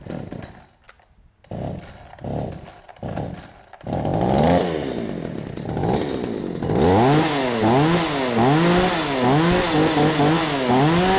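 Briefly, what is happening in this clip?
Topsun T3612 36cc two-stroke mini top-handle chainsaw being pull-started: a few cord pulls.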